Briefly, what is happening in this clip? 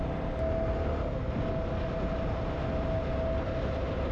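CFMoto NK 250 motorcycle underway at a steady speed: wind rushing hard over the microphone and the engine running, with a steady high hum throughout.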